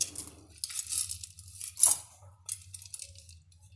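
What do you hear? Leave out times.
Handfuls of water-soaked safflower seeds scooped and dropped into a steel mixer-grinder jar: irregular wet rattles and clinks of seeds and the steel bowl against the steel jar, in uneven bursts with short gaps.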